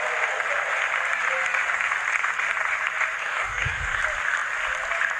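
A crowd applauding: many hands clapping in a steady, dense patter, with a brief low thud about three and a half seconds in.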